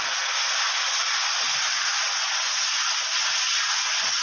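Hot oil sizzling steadily in a pan as a tempering (tadka) of mustard seeds, urad and chana dal, ginger, green chillies and freshly added curry leaves fries.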